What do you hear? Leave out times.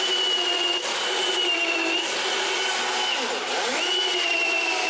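Milwaukee cordless sectional drain machine running, spinning 5/8-inch cable that is working at the blockage in the drain.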